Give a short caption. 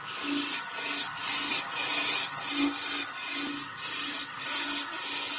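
A wooden spindle spinning on a lathe with a hand-held tool pressed against it gives a steady rasping scrape. The scrape rises and falls in regular pulses.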